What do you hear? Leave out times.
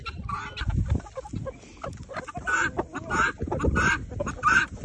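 A flock of chickens and guinea fowl calling.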